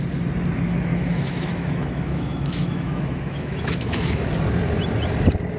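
Steady hum and rush of running rooftop HVAC machinery. Over it come a few light clicks and one sharp knock about five and a half seconds in, from the smoke detector's clear plastic cover being handled and fitted back on.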